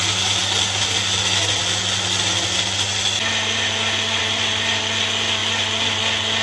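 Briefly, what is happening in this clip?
Electric mixer-grinder running steadily, blending curd, apple and sugar into lassi.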